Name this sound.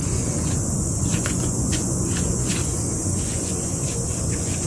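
background ambience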